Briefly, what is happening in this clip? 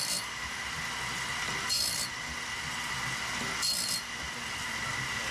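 Wood-Mizer BMS250 bandsaw blade sharpener grinding a blade: a steady whine from the spinning grinding wheel.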